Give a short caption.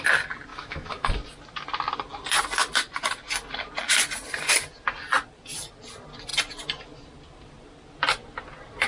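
Scattered small plastic clicks and taps of Framework laptop expansion cards being handled, popped out of their trays and fitted into the laptop's slots.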